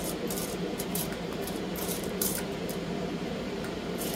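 Metal tweezers picking through small plastic charms in a compartmented plastic organizer box: scattered light clicks and scratches, the loudest about two and a half seconds in, over a steady low hum.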